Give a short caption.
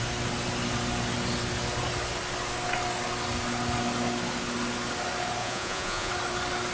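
Steady hiss and low hum of a quiet church broadcast's background.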